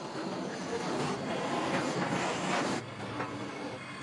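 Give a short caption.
Handheld gas torch's flame hissing as it lights the gas burner of a flat-top griddle.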